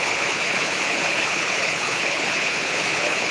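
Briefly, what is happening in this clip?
Steady heavy rain falling, an even rushing hiss.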